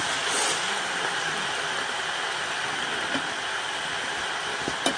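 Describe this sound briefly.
Leafy greens sizzling steadily in a wok over a wood fire while being stirred with a wooden spatula, with a few sharp knocks from the spatula against the pan.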